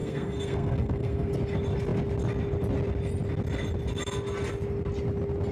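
Trawler deck machinery hauling in the net: the winch and net drum run with a steady whining tone over a low, constant rumble, with light intermittent clatter.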